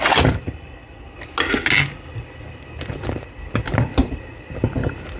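Pieces of fried beef and fried mackerel going into a pot of soup: a run of separate thunks and knocks, the two loudest about half a second and one and a half seconds in, then several smaller ones.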